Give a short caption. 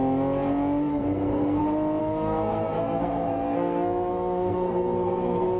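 BMW M3 race car engine under hard acceleration, its pitch repeatedly climbing and dropping with gear changes and lifts.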